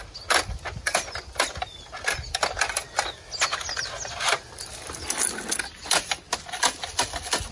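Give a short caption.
Hard plastic clicks and knocks from a toy side-loader garbage truck being worked by hand: its lifting arm and the small plastic bins tapping and rattling in irregular single clicks.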